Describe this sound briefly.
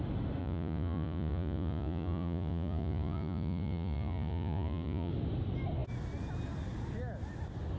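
Loud, steady rush of a waterfall at Niagara, Bridal Veil Falls, pouring down close by.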